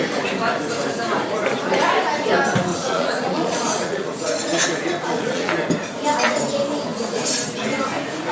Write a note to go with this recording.
It's sound of cafe where I had lunch.